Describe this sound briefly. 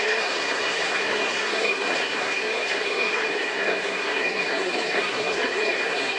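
Lionel O gauge model trains running on the layout: a steady whirring rumble of electric motors and metal wheels on track.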